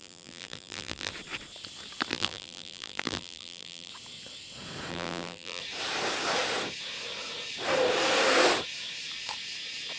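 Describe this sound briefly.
Forest insects chirring steadily, with many scattered sharp clicks and crackles over them.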